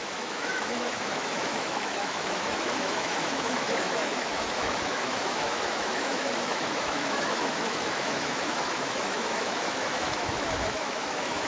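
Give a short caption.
Steady rush of flowing water, like a stream or small waterfall.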